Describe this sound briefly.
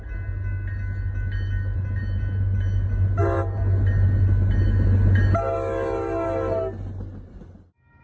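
MBTA HSP46 diesel locomotive sounding its air horn for a grade crossing.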